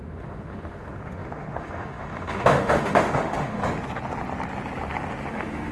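Minivan towing an empty flatbed utility trailer driving over a railroad crossing; the trailer clatters and bangs over the rails about two and a half seconds in, then its tyres roll on.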